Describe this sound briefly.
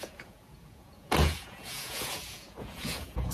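Light clicks and rustles of a phone camera being handled and set down.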